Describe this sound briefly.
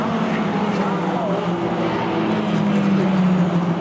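A pack of Fox-body Ford Mustang mini stock race cars running at race speed around a short oval.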